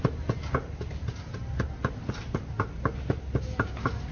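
Wooden pestle pounding in a large mortar, a steady rhythm of knocks about three to four a second, over a steady low background rumble.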